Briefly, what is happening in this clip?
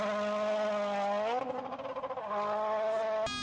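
Turbocharged World Rally Car engines, a Toyota Yaris WRC and a Ford Fiesta WRC among them, running flat out on gravel stages. The engine note holds high and drops in steps at each quick gear change, over the hiss of tyres on loose gravel, as one car after another goes by.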